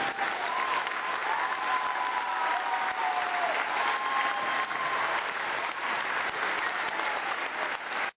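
Audience clapping and applauding after a dance performance, with a few long high calls from the crowd over the clapping; the sound cuts off abruptly near the end.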